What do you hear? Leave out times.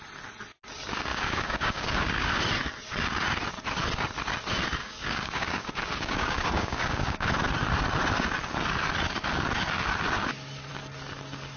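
50 W fiber laser marking machine engraving a brass plate: a loud, fast-crackling hiss comes in two long stretches, with a quieter spell between them.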